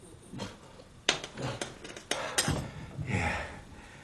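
A metal spoon clinking sharply about four times against a plant pot as a dose of medicine is tipped into the soil, followed by a short breath.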